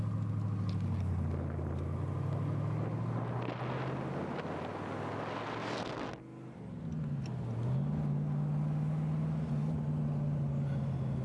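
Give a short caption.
1968 Corvette's small-block V8 with chambered dual exhaust, heard from inside the car while it is driven.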